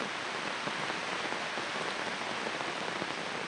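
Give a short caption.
Steady heavy rain falling, an even hiss of countless drops that keeps the same level throughout.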